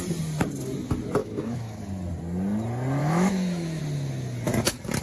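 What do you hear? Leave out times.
A car engine being revved hard over and over.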